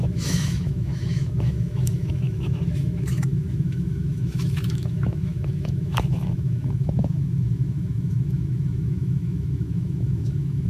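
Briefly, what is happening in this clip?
A cat nibbling at a pot of cat grass.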